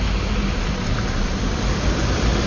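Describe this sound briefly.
Volvo B7RLE diesel bus engine running as the bus moves off.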